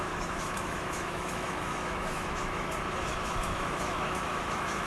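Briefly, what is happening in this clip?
Twin Mercury 250 EFI V6 two-stroke outboards idling steadily while the boat creeps in at slow speed.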